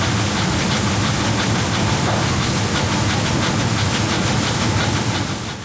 FACTORY machines spray with workers - drone
Here is an ambient sound recorded in a tanning factory next to a spraying machine
ambient, noise, soundscape, spray, atmo, general-noise, drone